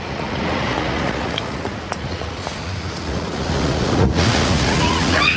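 Steady rushing noise of wind and sea surf. The sound drops out briefly about four seconds in, and near the end a high whistling call rises and then holds.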